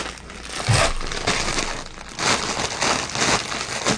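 Shiny plastic wrapping crinkling and rustling in uneven bursts as it is handled and pulled open, with a soft thump about a second in.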